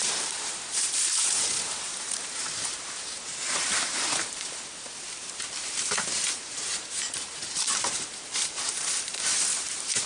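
Wooden branches being handled and fitted into a pole frame: irregular rustling and scraping of wood on wood, with a few sharp clicks and snaps.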